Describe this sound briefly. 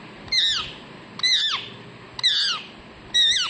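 Rose-ringed parakeet calling over and over: short, high-pitched squawks that each slide down in pitch.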